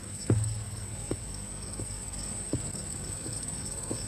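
Crickets chirping in a steady fast pulse, about four chirps a second, as night ambience. Faint soft taps come at a slow even pace, about one every three-quarters of a second.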